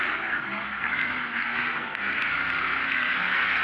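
Off-road race truck's engine running loud as it drives across the dirt arena, its pitch shifting up and down, over a dense steady din.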